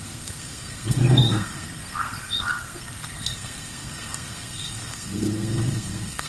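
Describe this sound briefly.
Puppies squeaking and whining in many short high cries.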